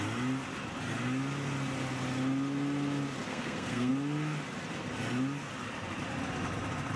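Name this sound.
snowmobile engine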